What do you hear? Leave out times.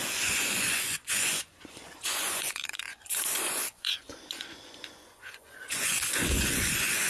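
An aerosol can of Rust-Oleum 2X gloss black spray paint spraying a steady hiss in several long bursts, with short breaks between them as the nozzle is released and pressed again.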